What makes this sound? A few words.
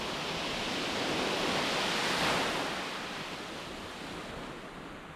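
ocean wave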